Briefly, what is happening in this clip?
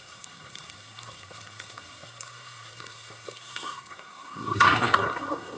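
Scuba regulator breathing underwater.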